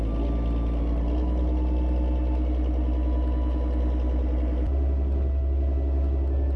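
Fishing boat's engine running steadily under way, a loud low drone mixed with the rush of water along the hull. The drone shifts slightly about five seconds in.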